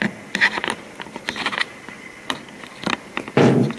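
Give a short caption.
A model railway locomotive running slowly on sectional track: irregular clicks and scrapes from the wheels.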